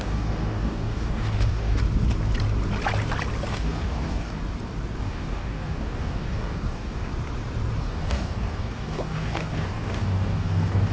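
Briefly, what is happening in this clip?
Steady low rumble of wind on the microphone and running river water, with scattered sharp clicks and scrapes of fish being cleaned by hand on a rock.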